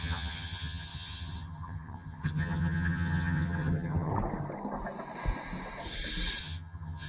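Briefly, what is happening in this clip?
Scuba diver breathing through a regulator underwater: a hissing inhale.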